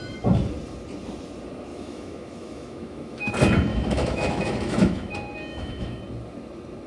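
Train's sliding passenger doors opening with a short series of high chime beeps and a rush of door noise about three and a half seconds in, just after the train stops at a platform. A single thump about half a second in.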